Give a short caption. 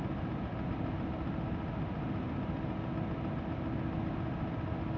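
Electric fan running steadily: a deep, even rush of air with a steady motor hum under it, used as brown noise to mask outside sounds.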